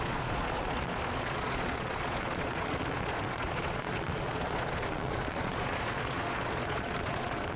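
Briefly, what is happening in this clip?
Steady rain falling on a wet station platform and track.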